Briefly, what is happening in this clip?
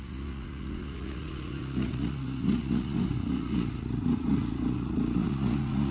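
CFMOTO CF850 ATV engine revving unevenly as the quad climbs a rutted dirt slope.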